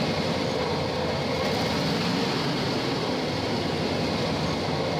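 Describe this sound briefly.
A 1996 Chevrolet Silverado's engine running steadily, heard close up with the hood open.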